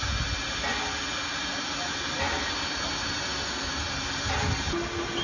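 Steam locomotive E 3/3 tank engine moving slowly, with a steady hiss of escaping steam around its cylinders and a soft beat about every one and a half seconds.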